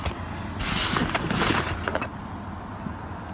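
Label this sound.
rummaging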